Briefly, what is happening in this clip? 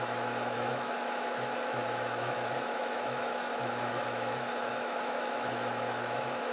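Scotle IR360 rework station running a reflow preheat: a steady whoosh of its hot-air blowers and fans, with a faint steady whine.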